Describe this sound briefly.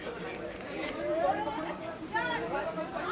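Chatter of several people talking over one another in a crowd.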